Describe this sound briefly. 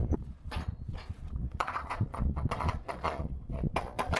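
Metal strap hooks clinking and knocking against the perforated steel deck of a car-hauler trailer as a wheel strap is fitted around a pickup tire: a run of sharp, separate clicks and knocks.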